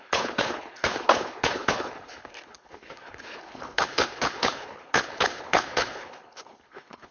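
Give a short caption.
Semi-automatic pistol fire on a competition stage: sharp shots in fast strings and pairs, broken by short pauses as the shooter moves between firing positions.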